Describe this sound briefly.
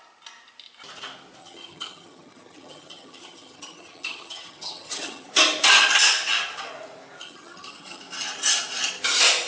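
Ceramic floor tiles and tiling tools clinking and scraping against one another as they are handled and set down.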